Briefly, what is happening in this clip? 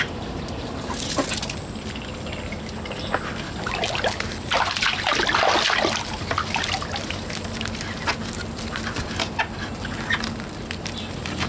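Farmyard poultry clucking and calling in short, scattered notes.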